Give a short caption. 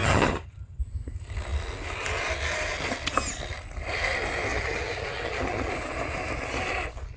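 Traxxas TRX-4 RC crawler's electric motor and geared drivetrain whining as it crawls over rock and gravel.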